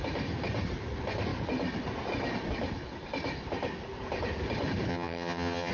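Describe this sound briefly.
A passenger train hauled by an electric locomotive passing close alongside, heard from the doorway of another moving train: rapid, continuous clickety-clack of wheels over rail joints with rushing air.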